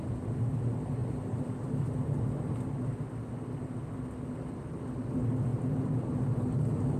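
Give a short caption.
Car driving, heard from inside the cabin.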